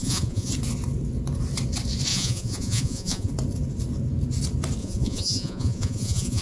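Cardboard strips cut from paper towel and toilet paper rolls rustling and scraping against each other as they are threaded and woven by hand, a string of short light rustles and taps over a steady low hum.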